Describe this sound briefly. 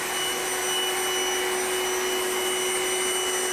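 Trifo Lucy robot vacuum cleaner running steadily on maximum suction.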